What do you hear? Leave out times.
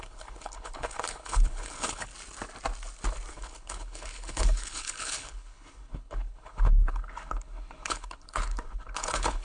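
Plastic wrapping of a trading card box and its packs crinkling and tearing as they are opened, with a few sharp knocks from handling.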